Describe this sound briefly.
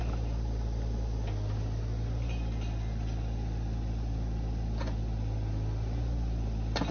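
Sany SY35U mini excavator's diesel engine running steadily while it digs, with a few clanks and scrapes of the steel bucket and thumb against rock and dirt.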